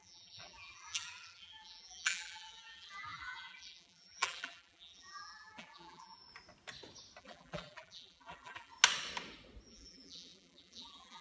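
Small birds chirping in the background, with a few sharp clicks or knocks; the loudest click comes about eight and a half seconds in.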